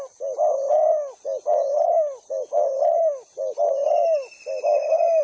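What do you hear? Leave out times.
Spotted dove (tekukur) cooing.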